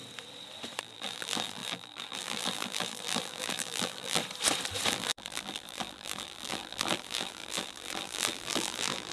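A Ghost Robotics Vision 60 quadruped robot's feet stepping through dry woodland undergrowth, with a dense run of irregular crackles and snaps of twigs and stems. A steady high whine runs underneath. The sound drops out briefly about five seconds in.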